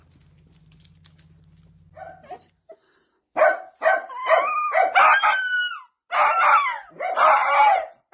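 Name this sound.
dog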